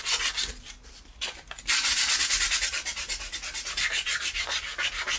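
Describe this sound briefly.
Aluminium pieces held in a bench vise being hand-sanded along their edges with abrasive paper: quick back-and-forth rubbing strokes in bouts.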